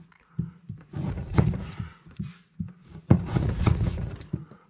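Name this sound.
knife chopping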